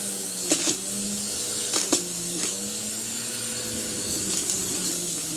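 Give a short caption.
Upright vacuum cleaner running steadily as it is pushed back and forth into a thick pile of carpet lint and paper bits.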